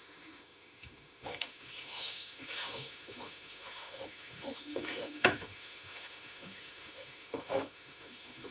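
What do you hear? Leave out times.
Onion-tomato masala frying gently in a nonstick pot while freshly added ground spices are stirred in with a spatula.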